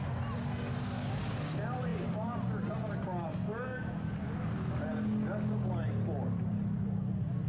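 Hobby stock race car engines running steadily at low speed on a cool-down lap after the checkered flag. Voices call over them through the middle.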